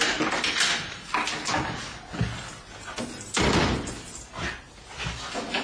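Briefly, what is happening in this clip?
A door being opened and shut.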